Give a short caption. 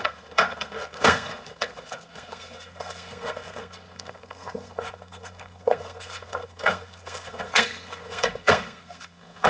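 Metal window trim being pushed and fitted into place against steel siding by hand: scattered sharp knocks and clicks, some in quick pairs.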